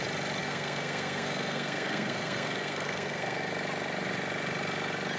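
Concrete mixer's engine running steadily with a fine, rapid chugging, its drum turning while it unloads concrete.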